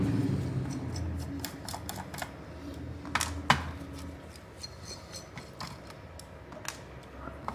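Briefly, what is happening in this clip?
Small Phillips screwdriver and tiny screws clicking and ticking against a graphics card's metal backplate as the screws are backed out.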